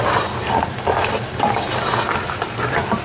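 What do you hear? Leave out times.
Brown crab pieces in their shells sizzling as they are stir-fried in a pan.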